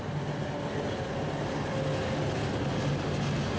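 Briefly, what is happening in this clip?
2TE116 two-section diesel locomotive hauling a long train of tank cars past.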